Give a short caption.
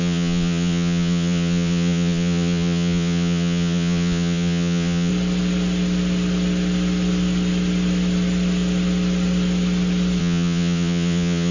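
A low, steady electrical hum with a faint hiss, unchanged throughout.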